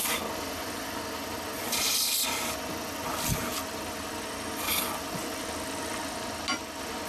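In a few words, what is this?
wood lathe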